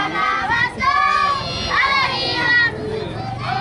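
A group of young children singing together, with held, bending notes.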